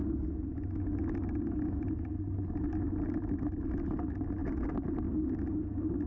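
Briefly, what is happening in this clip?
Steady loud rumble of a Vitus Sentier 27 VRS hardtail mountain bike riding fast over rough dirt singletrack, heard through a handlebar-mounted action camera: tyre roar and vibration shaking the camera mount, with frequent small rattles and knocks from roots and loose rocks.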